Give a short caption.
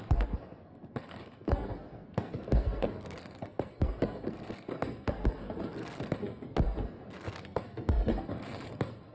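Many fireworks going off at once.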